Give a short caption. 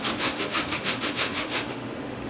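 Lemon peel being zested on a small handheld metal grater.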